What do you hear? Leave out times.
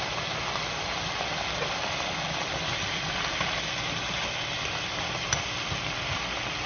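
Slices of smoked picnic ham sizzling steadily in a hot pan greased with cooking spray, with a few short sharp clicks of a metal fork against the pan as the slices are poked and turned.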